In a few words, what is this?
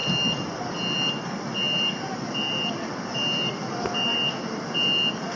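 reversing alarm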